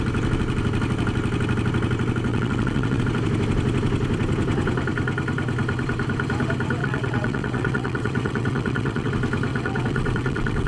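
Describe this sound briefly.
Single-cylinder diesel engine of a two-wheel walking tractor running steadily with a fast, even beat.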